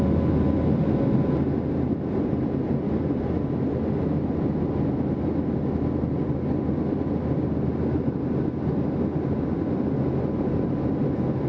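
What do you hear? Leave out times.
Cabin noise of a Boeing 737-800 in climb, heard from a window seat over the wing: the steady rush of air and the drone of its CFM56-7B turbofan engines, with a steady whine.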